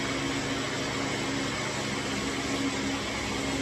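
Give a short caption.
Steady low hum and hiss of background noise with a faint even tone in it; no shot is fired.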